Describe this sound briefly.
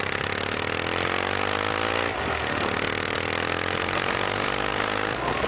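Norton Commando Mk.III Interstate's 850cc parallel-twin engine pulling along on the road, its pitch rising and dropping several times as it revs up and changes gear, under a steady rush of wind and road noise.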